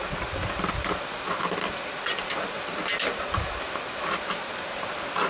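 Ballpoint pen scratching and scoring thin aluminium drink-can foil, tracing round a small disc: faint scratching with a few light clicks, the loudest about three seconds in.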